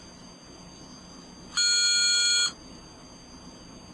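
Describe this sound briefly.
Piezo buzzer sounding hand-keyed Morse code.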